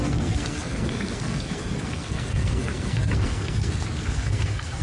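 Rain falling, with low rumbles of distant thunder swelling in the middle and the whole fading out slowly.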